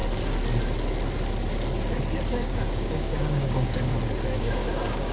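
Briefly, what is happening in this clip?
Inside a moving car: steady engine and road noise on a wet road, with the car radio playing voices underneath.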